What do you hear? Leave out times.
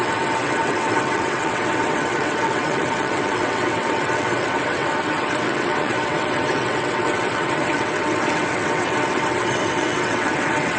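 XY-GU-20A two-line automatic V-fold facial tissue paper machine running steadily, its rollers and folding mechanism making a constant dense mechanical noise with a faint steady tone through it.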